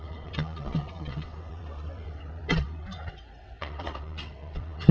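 Scattered metallic clicks and knocks from a socket and extension being worked on a bolt of a car's rear suspension, the loudest knock just before the end, over a steady low hum.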